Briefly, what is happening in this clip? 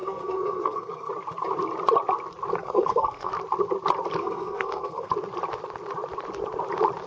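Underwater sound picked up by a camera in its waterproof housing: a steady, muffled wash of water with frequent small clicks and knocks.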